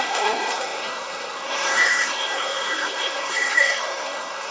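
Assembly-line machinery with industrial robot arms running: a steady mechanical hiss and hum, a sharp click at the start, and two short high electric whines about a second and a half apart.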